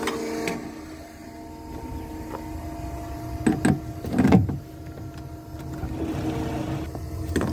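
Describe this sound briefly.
Fill-Rite FR711V 115 V electric fuel transfer pump running with a steady hum while fuel flows through the hose into a tractor's tank.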